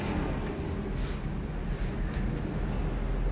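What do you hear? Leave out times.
Steady low background hum.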